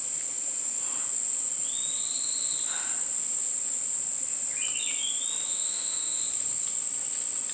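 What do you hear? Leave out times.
Insects droning steadily at a high pitch in forest.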